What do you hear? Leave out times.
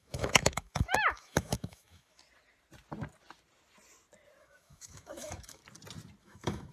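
Thumps, knocks and rustling of someone reaching up to a closet shelf for snow boots while holding the camera close.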